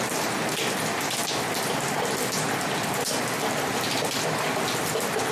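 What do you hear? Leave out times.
Steady rain falling, with individual drops striking close by in scattered sharp ticks.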